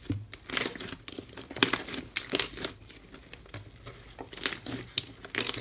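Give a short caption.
Hands pressing and squeezing slime, full of sharp clicks, pops and crackles. First a glossy dark clear slime in a plastic tub with dense crackling.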